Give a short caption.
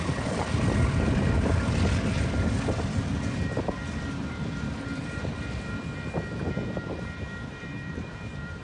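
Diesel freight locomotive horn sounding the grade-crossing warning over the rumble of its engine.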